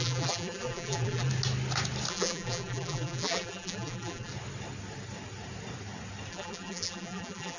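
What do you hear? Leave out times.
Cardboard phone packaging being handled.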